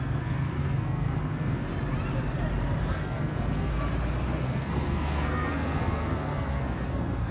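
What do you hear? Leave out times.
Steady road traffic noise from passing cars and motorbikes, engines running in a constant rumble, with indistinct background voices.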